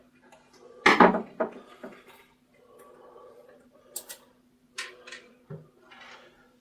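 Handling noises from a wooden loudspeaker cabinet and its bass driver as the driver is worked loose and lifted out: scattered knocks, clicks and scrapes, the loudest knock about half a second in, over a faint steady hum.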